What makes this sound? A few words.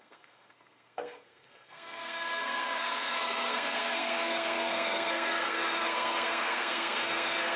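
vacuum cleaner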